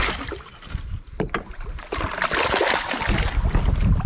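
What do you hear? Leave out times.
A hooked fish thrashing and splashing at the water's surface beside a kayak as it is played and netted: irregular bursts of splashing with a few sharp knocks.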